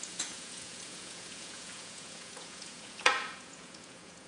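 Cauliflower and ham sizzling in butter in a hot electric skillet as a cream-and-flour mixture is poured over them. The hiss fades slowly, and a single sharp clink comes about three seconds in.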